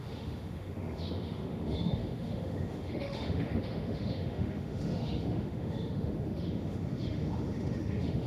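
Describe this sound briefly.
Birds chirping over and over, high and short, above a low, gusting rumble of wind on the microphone.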